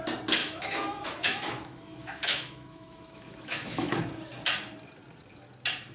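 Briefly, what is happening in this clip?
Clicks and light metal knocks of parts on a Shoukat sewing machine as it is assembled and adjusted by hand.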